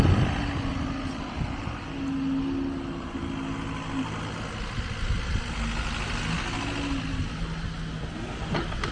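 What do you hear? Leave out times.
JCB 86C-1 tracked excavator's diesel engine running while the boom, bucket and slew are worked.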